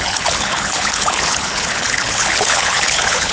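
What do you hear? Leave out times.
Shallow river water flowing and trickling, with scattered small splashes and drips.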